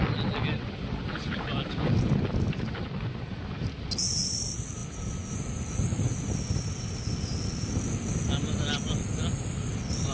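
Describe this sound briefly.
Wind buffeting the microphone of a moving motorcycle, with the rumble of the ride at road speed.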